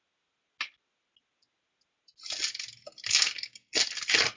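Trading cards handled by hand: a light tick about a second in, then three quick brushing swishes in the second half as the cards slide over one another.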